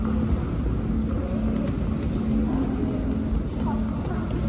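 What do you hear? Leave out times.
Boxing sparring in a ring: occasional soft thuds of gloved punches and footwork on the canvas over a steady low hum and indistinct background voices.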